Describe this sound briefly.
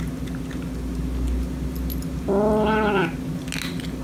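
A kitten chewing food.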